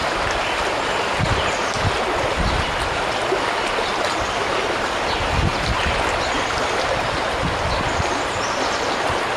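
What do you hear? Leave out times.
Shallow river rushing steadily over a stony bed, with birds chirping now and then above the water.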